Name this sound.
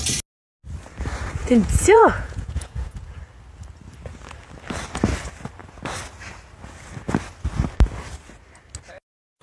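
phone game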